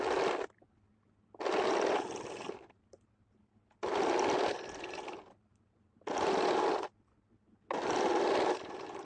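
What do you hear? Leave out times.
Electric domestic sewing machine stitching in stop-start runs.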